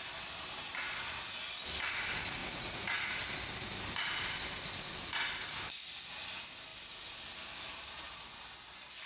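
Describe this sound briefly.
CNC plasma cutting torch cutting slots in 4-inch square steel tube.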